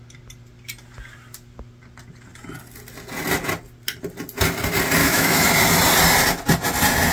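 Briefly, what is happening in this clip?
Box cutter slicing through the side of a corrugated cardboard box.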